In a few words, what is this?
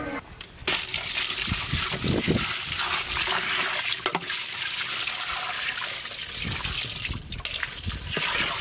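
pouring water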